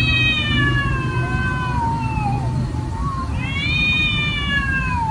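Cat yowling: two long, drawn-out meows, each rising briefly and then sliding slowly down in pitch.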